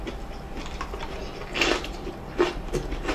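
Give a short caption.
Close-miked eating sounds: a few short, soft clicks and mouth smacks as cabbage ssam wraps are handled and chewed.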